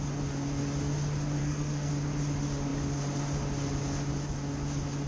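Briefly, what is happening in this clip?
Jet ski engine running steadily at cruising speed, its pitch holding nearly level, over a steady rush of water spray, heard from on board.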